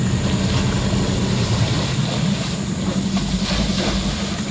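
A small boat's engine running steadily at low revs, a constant low hum with a faint hiss over it.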